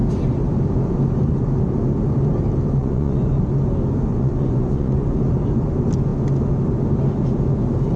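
Steady drone of an airliner cabin in cruise: engine and airflow noise heard through the fuselage by a window seat, low and unchanging, with a few faint clicks.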